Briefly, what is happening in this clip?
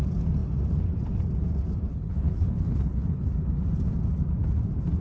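Car driving along a highway: steady low road and engine rumble.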